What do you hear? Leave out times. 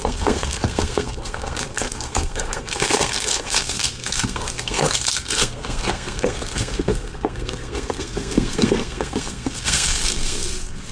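Plastic shrink wrap being torn and crinkled off a sealed trading-card hobby box, in spells of crackling.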